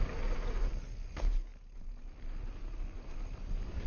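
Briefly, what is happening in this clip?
Wind buffeting the microphone of a camera on a mountain bike riding fast down a dirt trail, over the rolling noise of the tyres and the rattle of the bike.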